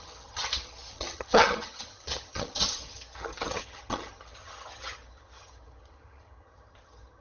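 A run of irregular knocks and clatter, sharpest right at the start and about one and a half seconds in, dying away about five seconds in.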